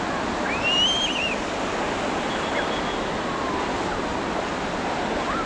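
Ocean surf washing in steadily on a sandy beach, with the voices of a crowd of bathers underneath. About half a second in, a person lets out a brief high-pitched squeal that rises and falls.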